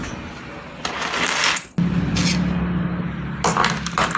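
A bunch of metal keys jingling as it is picked up off a wooden desktop, with sharp metallic clinks near the end.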